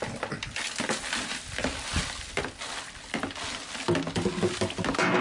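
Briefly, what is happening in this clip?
Wooden stick stirring lye (caustic soda) dissolving in water in a plastic bucket, knocking and scraping against the bucket's sides and the thermometer in quick, irregular clicks.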